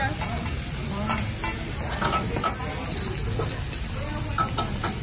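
Steaks, chicken and shrimp sizzling steadily on a hot teppanyaki steel griddle, with a few sharp clinks and scrapes of a metal spatula against the plate.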